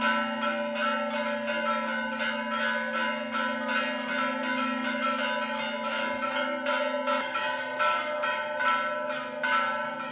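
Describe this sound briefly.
Hanging brass temple bells struck over and over, rapidly and without pause, during aarti worship. The overlapping strikes blend into one continuous ringing.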